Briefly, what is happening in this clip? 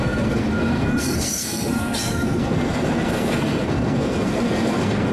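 Double-stack container train's well cars rolling past close by: a steady rumble and clatter of steel wheels on rail, with a thin steady whine underneath.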